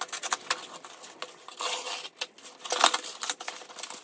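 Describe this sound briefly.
Cardboard shipping box being opened by hand: flaps pulled back and cardboard rustling, with scattered scrapes and taps.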